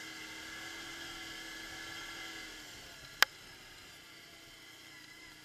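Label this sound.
quad bike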